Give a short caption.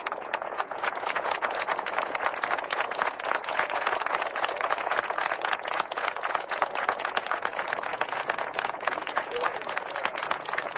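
A crowd applauding: many hands clapping in a dense, steady patter.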